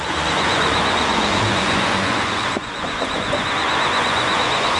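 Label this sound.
level crossing alarm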